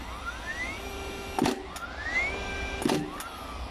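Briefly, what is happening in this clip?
DeWalt cordless flywheel framing nailer driving nails into timber.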